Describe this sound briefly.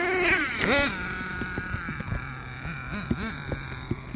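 Traxxas T-Maxx RC monster truck's HPI F4.6 two-stroke nitro engine revving in quick throttle blips.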